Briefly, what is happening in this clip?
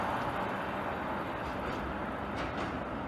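TTC CLRV streetcar rolling past and away along the street track, with a steady rumble and steel-wheel noise from the rails that slowly eases off.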